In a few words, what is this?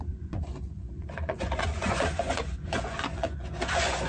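cardboard packaging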